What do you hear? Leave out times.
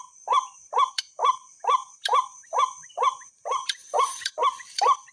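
White-breasted waterhen (ruak-ruak) call played over a Bluetooth speaker as a lure.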